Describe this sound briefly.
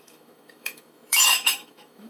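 Metal spoon clinking and scraping against its dish while scooping up pieces of potato from a chunky soup.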